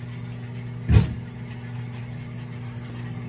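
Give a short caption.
Steady hum of a microwave oven running, with a metal spoon clinking now and then against a ceramic bowl as tuna and sour cream are stirred.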